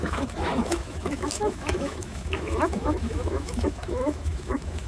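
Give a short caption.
Newborn Komondor puppies squeaking and whimpering faintly as they nurse, with light rustling of straw.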